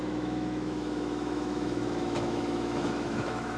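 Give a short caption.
Kioti compact tractor's diesel engine running steadily under load while it drives a three-point rotary tiller through loose soil.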